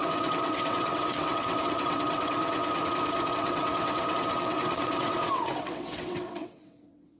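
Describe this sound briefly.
CNY E960 computerised sewing and embroidery machine running steadily, stitching a programmed pattern on felt with an even motor whine.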